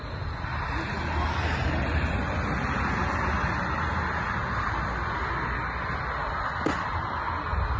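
A pitched baseball smacking into a leather glove once, a single sharp pop about six and a half seconds in, over steady background noise.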